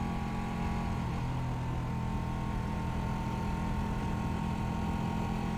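Sport motorcycle engine running at steady revs while cruising, heard from onboard the bike; the engine note holds almost level, with a slight shift in pitch about one and a half seconds in.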